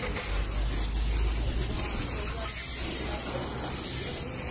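High-pressure washer jet spraying water onto a motorcycle's bodywork: a steady hiss of spray, with a low steady hum underneath.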